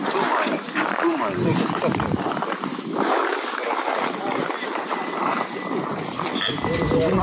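Indistinct talking of several people, low in level and without clear words.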